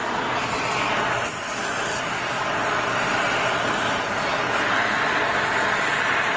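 Oxy-fuel cutting torch running with a steady, loud hiss as its flame cuts through a seized, rust-bound centrifugal pump impeller on its shaft.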